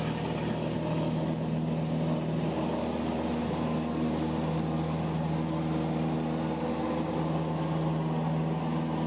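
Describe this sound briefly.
Single-engine Cessna's piston engine and propeller heard from inside the cabin, running steadily at takeoff power through the takeoff roll and lift-off: a loud, even drone.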